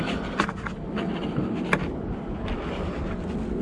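A few light clicks, about three, of a plastic number-plate lamp lens and bulb holder being handled, over a steady low rumble with wind on the microphone.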